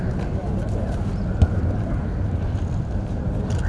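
Distant voices of children playing outdoors over a steady low rumble, with two sharp thumps, one just after the start and one about one and a half seconds in, typical of a football being kicked on grass.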